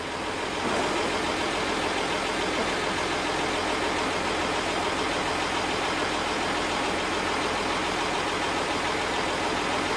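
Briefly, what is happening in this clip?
Mercedes-Benz Unimog U1600's OM366 diesel engine running while it drives the hydraulics that raise the tipping rear body.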